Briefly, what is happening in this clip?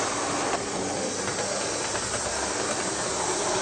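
OO gauge model trains running on the layout's track: a steady motor whir and rolling wheel noise.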